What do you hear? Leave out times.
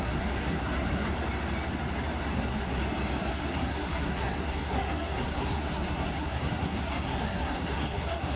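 Diesel engines of a Sonalika and a Mahindra Novo tractor running hard under heavy load in a tug-of-war, a steady deep rumble with rapid firing pulses. The rear tyres spin in the loose dirt.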